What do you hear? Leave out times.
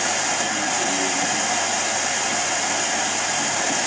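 Steady radio static hiss from a Sanyo U4S25 boombox's tuner with no clear station coming through, the weak reception typical of where it is being tried.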